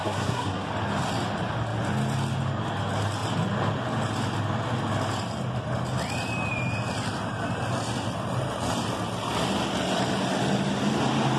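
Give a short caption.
Monster truck engine running loudly, its pitch shifting up and down as the truck drives.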